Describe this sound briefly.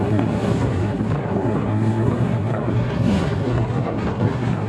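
Wind rushing over a handlebar-mounted phone's microphone on a motorcycle cruising at about 60 to 75 km/h, over the steady drone of its engine and the road.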